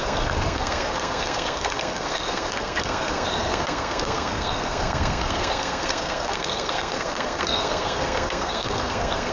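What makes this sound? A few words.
rain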